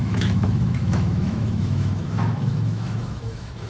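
Marker pen and eraser rubbing on a whiteboard: a few short scratchy strokes over a steady low hum.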